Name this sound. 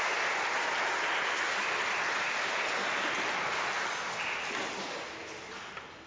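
applause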